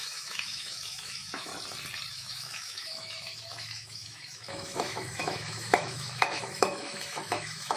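Sliced shallots sizzling in hot oil in a metal kadai. About four and a half seconds in, a metal ladle starts stirring them, clinking and scraping sharply against the pan a few times a second.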